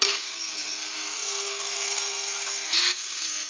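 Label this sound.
power saw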